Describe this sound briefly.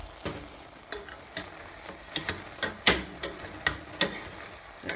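Sautéing beans, corn, onions and peppers sizzling in a stainless steel pot while tongs stir them, clicking and scraping against the pot many times.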